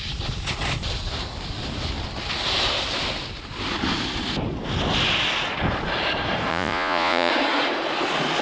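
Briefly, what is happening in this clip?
Wind buffeting the action camera's microphone while a snowboard rides down a packed piste, its edge scraping the snow in surges with each turn.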